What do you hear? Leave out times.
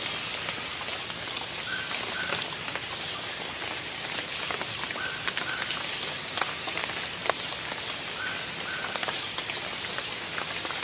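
Tropical forest ambience: a steady high insect drone.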